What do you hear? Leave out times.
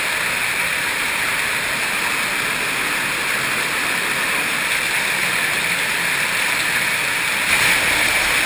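Underground stream rushing and splashing over rocks and small cascades, a steady rush of water.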